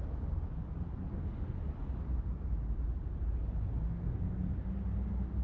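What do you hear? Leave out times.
Road traffic: a motor vehicle's engine running close by over a steady low rumble.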